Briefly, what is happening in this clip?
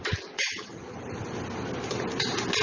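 Handling of a plastic puzzle-sheet ball lamp: several sharp clicks and rustles, roughly in pairs, as the interlocking sheets are pressed and adjusted by hand, over a steady background hum.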